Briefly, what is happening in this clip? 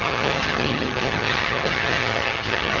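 Steel structure and sheet-metal ducting being torn down: a loud, continuous crash and clatter of falling metal debris.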